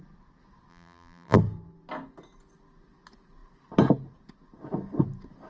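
A spring-loaded spike launcher fires: one sharp, loud snap about a second in, followed by a smaller click. A few seconds later the launcher knocks several times as it is set down on a wooden table.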